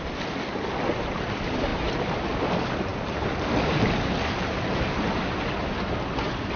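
Small waves washing and splashing against the boulders of a rock jetty, a steady wash of surf.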